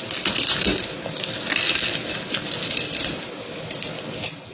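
Kitchen handling sounds: a paper or plastic wrapper rustling, with scattered light clicks and taps, a few close together about half a second in, as food is handled at the counter.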